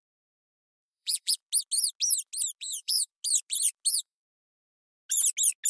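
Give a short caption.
Rat squeaking.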